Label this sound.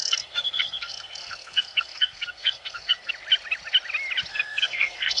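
snipe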